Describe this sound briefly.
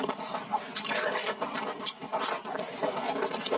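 Person eating thick fried rice noodles, slurping and chewing with irregular wet mouth sounds.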